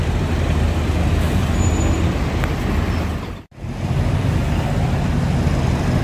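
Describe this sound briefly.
Low, steady rumble of a 1970s Cadillac Eldorado convertible's V8 moving slowly through city traffic, mixed with general street traffic noise.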